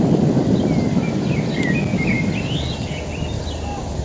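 A songbird sings a short twittering phrase of quick gliding notes, starting about a second in, over a steady low rumble of background noise.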